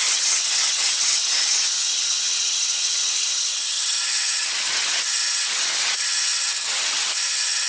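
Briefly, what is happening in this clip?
Belt grinder grinding a steel dagger blank.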